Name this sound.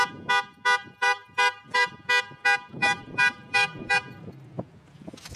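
car alarm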